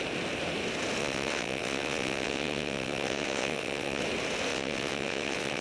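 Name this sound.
wind noise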